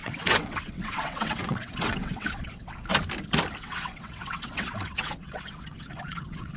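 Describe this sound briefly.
Water lapping and trickling against the hull of a small outrigger boat.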